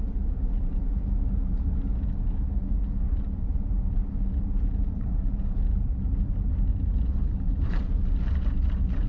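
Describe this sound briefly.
Steady low rumble of a car's engine and tyres, heard from inside the moving vehicle.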